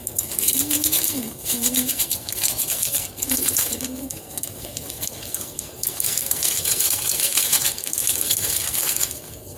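Dried flakes shaken from a foil noodle-kit packet into a dry nonstick saucepan over a gas flame, pattering and crackling on the hot pan in dense rapid ticks, with the packet crinkling. It thins out and quietens about nine seconds in.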